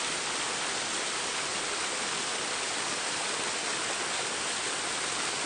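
Small river waterfall pouring over stones into a pool: a steady rush of falling water.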